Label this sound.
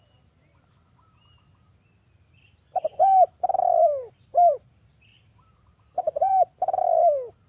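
spotted dove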